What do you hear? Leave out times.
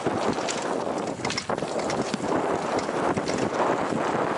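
Mountain bike descending a dirt trail, heard from a helmet-mounted camera: a steady rush of tyres on dirt and wind on the microphone, with frequent clacks and rattles from the bike over bumps.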